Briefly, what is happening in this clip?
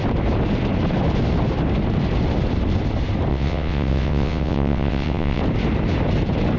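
Steady, loud wind buffeting the microphone at the open window of a moving train, over the rumble of the train running on the rails.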